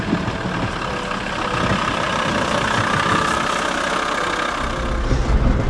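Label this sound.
engine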